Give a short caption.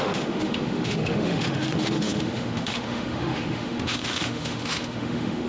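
Metal tongs clicking and crisp fried batter crunching as freshly fried pieces are set down on a stainless-steel draining tray, in irregular sharp clicks over a steady low hum.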